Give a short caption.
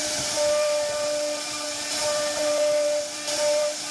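CNC router spindle whining steadily while its bit carves a relief pattern into a wooden board, over a hiss of cutting. The sound swells several times as the bit works through the cut.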